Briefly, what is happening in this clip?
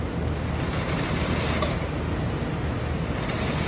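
Industrial sewing machine running steadily, stitching a seam through suit-jacket fabric.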